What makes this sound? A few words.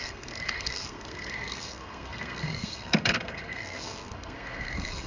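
fishing reel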